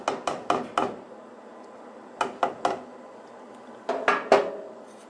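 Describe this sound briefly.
Slotted spoon knocking against the side of a cooking pot of sauced spaghetti, in three quick runs of sharp taps, the last one the loudest.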